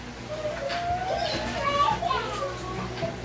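A young child's high voice, sliding up and down in pitch, from about half a second in until near the end.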